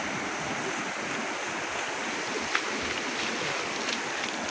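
Steady rushing of flowing floodwater, with a few faint ticks.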